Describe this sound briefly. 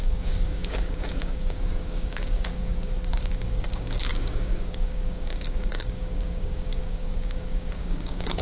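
Hands handling rhinestone mesh ribbon and its paper backing while wrapping a small bottle cap.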